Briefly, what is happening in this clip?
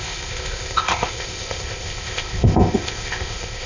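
Chopped onions sizzling steadily in oil in a stockpot, cooking down until softened.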